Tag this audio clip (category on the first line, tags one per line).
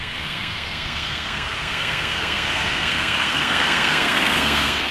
Sound effects > Vehicles
automobile
field-recording
rainy
vehicle
car
drive